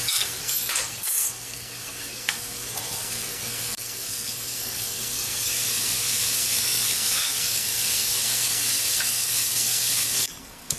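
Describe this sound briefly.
Diced pork neck sizzling in a stainless steel frying pan, with metal tongs clicking and scraping against the pan as the meat is stirred.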